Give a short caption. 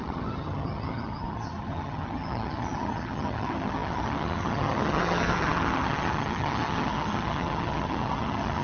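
Cars driving past on a road, with engine rumble and tyre noise.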